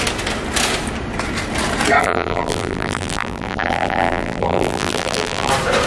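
Indistinct, low voices, with a couple of sharp clicks or knocks about half a second in and again past the middle.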